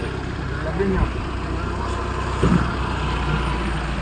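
A vehicle engine idling with a steady low hum, and faint voices of people talking over it.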